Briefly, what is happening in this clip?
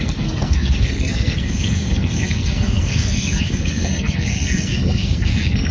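Riverside outdoor ambience: a steady low rumble of wind and water.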